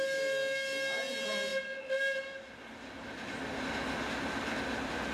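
Steam whistle of the Prussian T12 tank locomotive blowing one steady single-pitched blast of about two and a half seconds, then a steady hiss.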